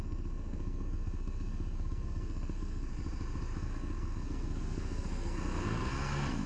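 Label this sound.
ATV engine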